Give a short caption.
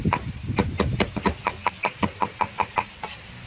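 A cleaver chopping raw meat on a wooden chopping block, mincing it.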